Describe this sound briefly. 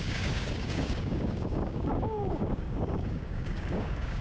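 Wind buffeting the camera microphone on a mountain-bike downhill run, over the rumble of tyres rolling on a dirt and leaf trail, with frequent rattles and knocks from the bike over bumps.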